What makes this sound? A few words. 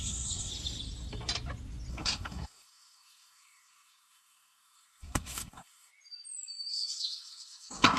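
toy cement mixer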